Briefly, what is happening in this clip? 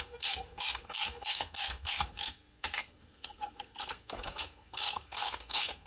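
Metal parts knocking as bolts are fitted.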